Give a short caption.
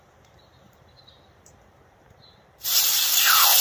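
Beef lollipops sizzling on a hot flat pan over a wood fire.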